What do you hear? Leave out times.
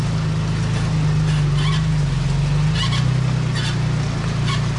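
A motor running steadily, a low drone with a slightly wavering pitch.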